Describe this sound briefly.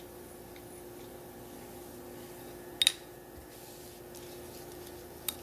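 A steady hum runs throughout. Over it come a few sharp clicks of a utensil knocking against a small ceramic bowl as paste is stirred.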